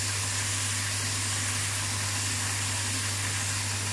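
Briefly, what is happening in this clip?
Belt sander running with a steady low hum.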